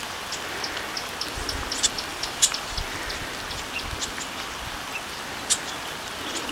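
Light rain falling, heard faintly as a steady soft hiss with scattered small drop ticks at irregular moments.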